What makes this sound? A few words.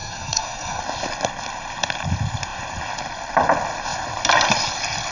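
room tone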